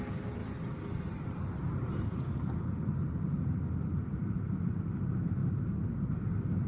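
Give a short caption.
Steady road and engine noise heard from inside a moving car in city traffic, rising in two louder swells of traffic sound.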